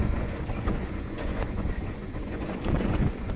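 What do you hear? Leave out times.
Mountain bike riding fast down a dirt trail: wind buffeting the microphone over tyre noise on dirt, with frequent clicks and rattles from the bike.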